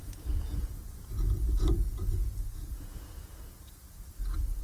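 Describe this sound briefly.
Needle and thread being worked through needlepoint canvas by hand: low bumps of the hand handling the canvas, with light scratchy ticks as the thread is drawn through the mesh.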